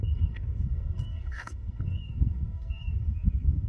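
About five short, high squeaky calls from a small animal, each rising then falling in pitch, over a low wind rumble on the microphone. A brief rustle comes about halfway through.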